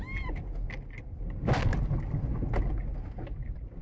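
Car crash heard from inside the dash-cam car: a brief squeal, then a heavy impact about one and a half seconds in, followed by crunching and rattling knocks as the car is thrown off the road.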